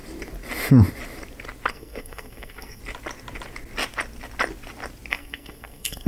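Close-miked chewing of a salad of lettuce, egg, ham and cheese: soft crunches and many small wet mouth clicks. About a second in there is one brief, loud throaty sound that drops in pitch.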